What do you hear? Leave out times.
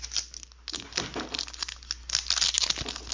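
Foil wrapper of a Magic: The Gathering draft booster pack crinkling and tearing open in the hands.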